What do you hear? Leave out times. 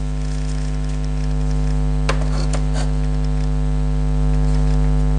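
Steady electrical mains hum with a handful of sharp, irregularly spaced single clicks from a homemade Geiger counter, each one a detected radiation count at a sparse, background-like rate.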